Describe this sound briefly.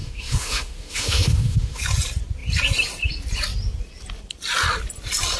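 Hand-milking a cow: jets of milk squirting into a steel pot, a short hiss with each squeeze repeating at a steady pace, over a low rumble.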